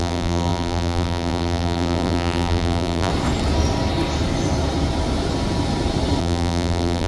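Hansun HS200(M) step-type escalator running upward: a steady, noisy low mechanical rumble from the moving steps and drive, with a faint steady high tone above it.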